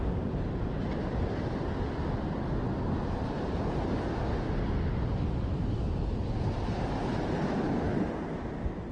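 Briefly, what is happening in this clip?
Ocean surf breaking and washing in over a sandy beach, a steady rushing that swells and eases with the waves, with wind buffeting the microphone.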